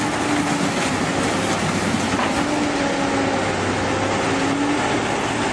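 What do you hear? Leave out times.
Heavy demolition machine running steadily.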